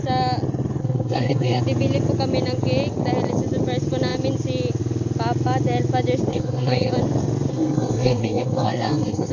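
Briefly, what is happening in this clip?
Motorcycle engine running steadily on the move, with a person's voice over it.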